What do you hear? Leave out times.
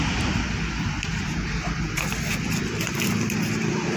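A steady low background hum, with a few light clicks and taps from a hand handling clear plastic plant cups.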